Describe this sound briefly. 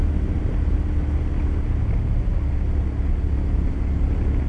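Royal Enfield 650 parallel-twin motorcycle engine running at a steady cruising speed, its note holding nearly constant, under a constant rush of wind noise.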